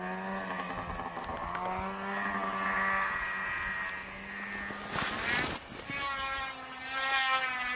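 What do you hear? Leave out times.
Two-stroke snowmobile engine running steady.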